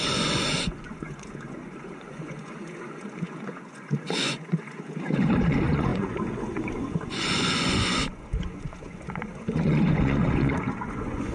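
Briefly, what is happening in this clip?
Scuba diver breathing through a regulator underwater.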